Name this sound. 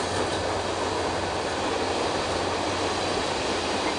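freight train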